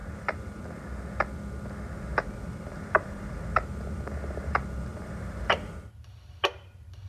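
Radio test of a repeater with an inline power amplifier connected: no voice comes through, only sharp clicks about once a second over a low steady hum. The hum stops about five and a half seconds in while the clicks go on. It is a sign that the amplifier leaves the repeater unable to pass speech.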